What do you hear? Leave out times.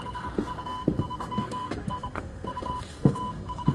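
Morse code radio telegraph signal: a high beep keyed on and off in dots and dashes, with scattered clicks and knocks underneath.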